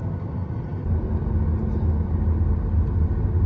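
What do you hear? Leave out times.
Cabin noise inside a Boeing 737 MAX 8 taxiing, with its CFM LEAP-1B engines running.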